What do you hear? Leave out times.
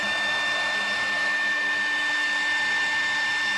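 Spindle motor of a mini cylinder CNC wood-engraving router running, a steady high whine over a hiss.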